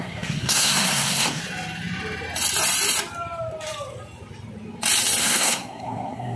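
Stick (arc) welding crackle on stainless steel railing tube: three short bursts of arc, each under a second, as the joint between a sloping rail and an upright post is tack-welded.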